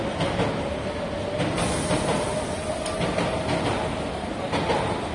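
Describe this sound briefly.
SMRT metro train on elevated track: the rumble and clatter of the wheels, with the traction motors' whine falling in pitch as the train brakes into the station.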